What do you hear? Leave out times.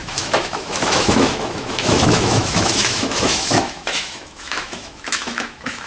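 Rustling and scraping of a bicycle's cardboard box and foam and plastic packaging being handled as the bike is pulled out, with irregular clicks and knocks throughout.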